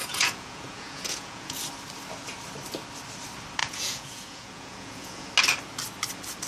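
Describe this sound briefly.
Scattered light clicks and short scrapes of hands and a tool working over an LG Nexus 5's display frame, clearing off leftover glass crumbs.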